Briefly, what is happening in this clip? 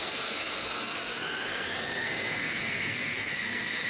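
Dutch F-35A Lightning II's Pratt & Whitney F135 turbofan running on the ground: a steady high whine of several tones over a rushing noise.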